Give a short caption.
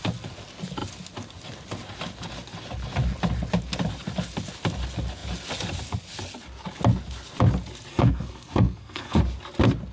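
Grass clippings being tipped and shaken out of a lawnmower's plastic grass box into a plastic wheelie bin, heard as rustling and dull thumps.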